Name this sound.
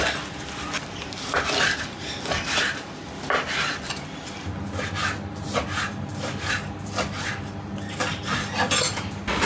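knife chopping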